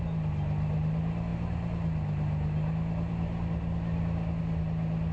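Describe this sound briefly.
Turbocharged VW VR6 engine heard from inside the cabin, running steadily as the car moves slowly.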